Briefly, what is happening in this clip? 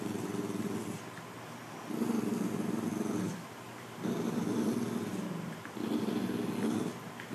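Dogs growling in play while tugging a toy.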